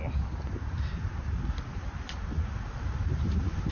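Steady low rumble of wind on the microphone, broken by a sharp crack about two seconds in and a fainter one near the end.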